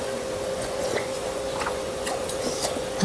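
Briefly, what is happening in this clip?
Eating noodle soup with chopsticks from a stainless-steel bowl: a few light clicks of the chopsticks against the bowl and soft eating sounds, over a steady hum.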